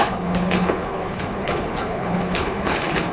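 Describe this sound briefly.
A few short, sharp clicks and taps from pens being handled as a thick pen is swapped for a thinner one.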